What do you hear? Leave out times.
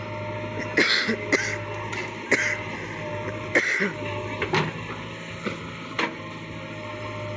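JCB 3DX backhoe loader's diesel engine running steadily while the backhoe digs and lifts a bucket of wet mud.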